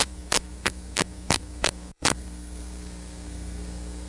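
Videotape playback noise at an edit point: seven short, loud crackles of static about a third of a second apart, over a steady electrical hum. There is a brief dropout to dead silence just after two seconds in.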